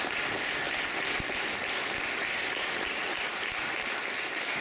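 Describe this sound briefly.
Audience applauding.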